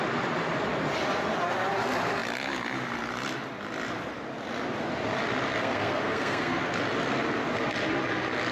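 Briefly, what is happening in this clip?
Small off-road engines revving and easing off as a youth quad bike laps a dirt track inside a large hall.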